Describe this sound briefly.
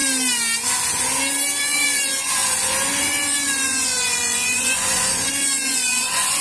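Handheld electric planer running as it shaves a wide wooden board.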